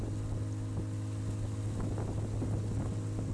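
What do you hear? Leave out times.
Yamaha Enduro outboard motor running at a steady cruising speed, a constant low drone.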